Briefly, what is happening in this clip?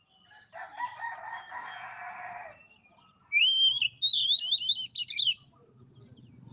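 Oriental magpie-robin singing in bursts.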